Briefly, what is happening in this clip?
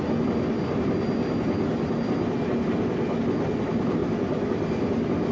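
Sulzer 6RTA62 six-cylinder two-stroke low-speed marine diesel main engine running at full speed: a loud, steady engine-room din, heard close alongside the engine.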